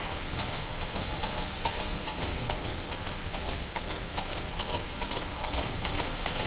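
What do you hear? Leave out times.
Homemade beer-can low-temperature-differential (LTD) Stirling engine running, its mechanism making a rapid, steady ticking.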